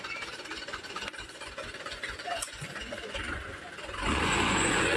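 Light truck's engine running at low revs, then revving hard about four seconds in as the truck pulls on a muddy, rutted dirt track.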